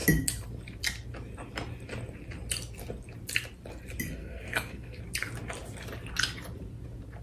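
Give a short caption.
Close-up chewing and wet mouth sounds of a person eating fried fish, with scattered small clicks and smacks and now and then a fork clinking on a plate.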